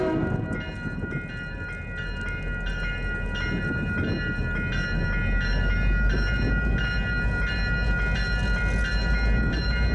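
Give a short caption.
Diesel freight locomotives passing a grade crossing.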